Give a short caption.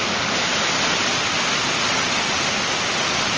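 Fast creek rushing over boulders through a narrow rock gorge: a steady, loud, even whitewater rush with no letup.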